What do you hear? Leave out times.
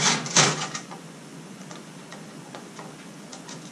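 Hot glue gun set down and a plastic trim strip and metal mesh vent grilles handled on a wooden table.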